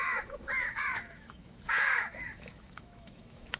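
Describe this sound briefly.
A flock of house crows cawing while feeding: short, harsh caws at irregular intervals, often two close together.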